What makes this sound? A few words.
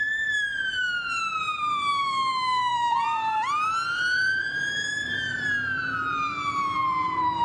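siren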